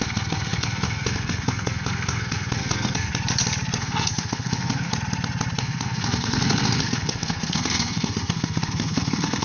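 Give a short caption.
Yamaha TY 250 trials motorcycle's two-stroke single-cylinder engine running at low revs, blipped and revved in short bursts as the bike crawls over obstacles. The engine note sweeps up and down in the later part.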